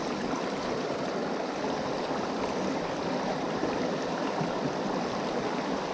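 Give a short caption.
River water rushing over a shallow rocky riffle.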